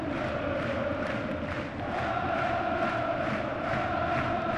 Bayer04 Leverkusen gegen Werder Bremen (1:0), Supporters, Fußballspiel, Fans singen
Leverkusen, Deutschland, 18 August 2011